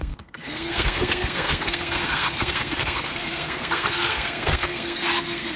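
Shop vac running faintly, a steady hiss with a low hum, vacuuming dirt and gravel from the car's footwell; it starts just under half a second in.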